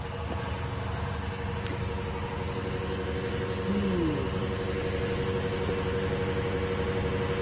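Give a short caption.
Fuel-station pump refuelling a car: handling clicks over a low hum.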